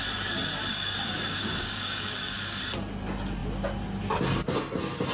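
A La Marzocco espresso machine hisses steadily for about three seconds. Then come clinks and knocks of cups and dishes at the café counter, the loudest about four seconds in.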